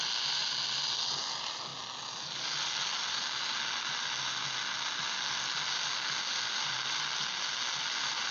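Shortwave receiver tuned to 14261 kHz giving out steady static hiss with no station transmitting on the channel. The hiss dips a little about one and a half seconds in.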